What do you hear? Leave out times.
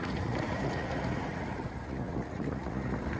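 Gusty, low wind rumble on the microphone.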